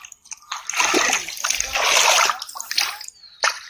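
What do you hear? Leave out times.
Hands splashing and churning shallow muddy water while groping for fish. The splashes come as scattered short sloshes.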